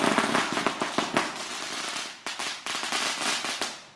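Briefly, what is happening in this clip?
A long string of firecrackers going off in a dense, rapid crackle.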